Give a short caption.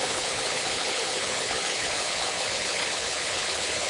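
Freshly rebuilt 383 Mopar big-block V8 on an engine run stand, running at a steady idle through 40 series Flowmaster mufflers.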